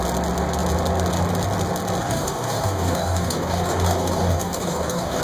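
Microwave oven transformer, rewound with a heavy 2-gauge secondary, humming steadily while its low-voltage, high-current output heats a short piece of computer metal to an orange glow. The hum is a low, even mains buzz.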